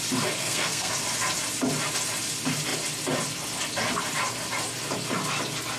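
Butter melting and sizzling in hot olive oil in a frying pan with chicken breasts cooking, stirred with a utensil, with a steady hiss and a few sharp clicks as the utensil strikes the pan.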